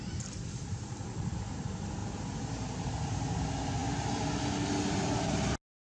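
A motor vehicle's engine running and slowly rising in pitch as it grows louder, then cut off abruptly for about half a second near the end before the sound resumes.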